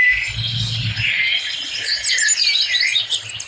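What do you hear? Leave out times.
Dense chorus of many small birds chirping and singing, their short high calls overlapping without a break.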